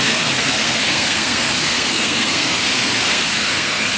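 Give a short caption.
Water pouring over a concrete weir and crashing into a foaming pool below, a steady rushing roar.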